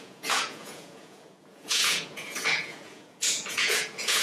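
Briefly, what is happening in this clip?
Paper being folded and creased by hand: an irregular run of short rustles and scrapes as fingers press and slide along the folds, with brief pauses between.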